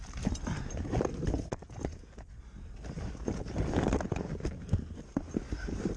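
A person squeezing through a tight rocky mine passage: irregular knocks and clatter of loose stones, with scraping and bumping of body and gear against the rock.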